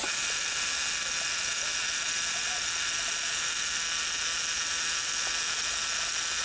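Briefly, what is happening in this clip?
Camcorder zoom motor whining steadily as the lens zooms in, starting and stopping with a click, over a faint hiss. Shortly after it stops comes a brief two-part pitched sound.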